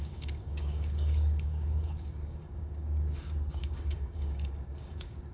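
Fingers brushing through stiff, needle-like leaves and touching a woody seed pod, giving scattered small crackles and ticks over a steady low rumble on the microphone.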